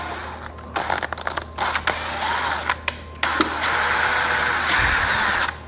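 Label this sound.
drill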